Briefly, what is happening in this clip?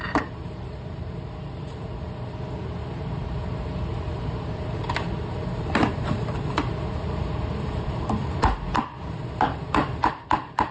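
Metal-on-metal tapping on a fan motor's rotor shaft and bearing, with pliers knocking against the shaft.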